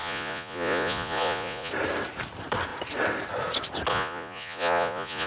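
Axe chopping into a standing tree trunk, four sharp blows about one every second and a half, cutting the felling notch.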